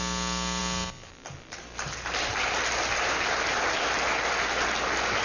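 A steady held tone cuts off about half a second in. After a brief silence, faint applause from an auditorium audience begins and continues.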